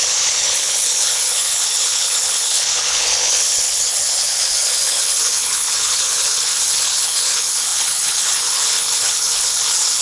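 Angle grinder working steel, a steady, loud grinding hiss with a slightly wavering motor pitch, as the surface on a trailer brake assembly is ground clean for welding.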